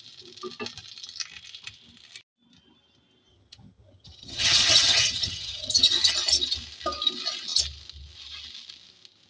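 Spices frying in hot mustard oil in a kadai: a sizzle with small crackles as they are stirred. The sizzle fades and breaks off, then comes back louder about four and a half seconds in, with a steel spoon scraping and clinking against the pan, and dies away before the end.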